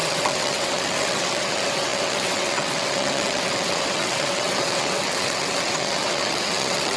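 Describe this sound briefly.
Steady machine hum and hiss with a constant mid-pitched whine, unchanging in level.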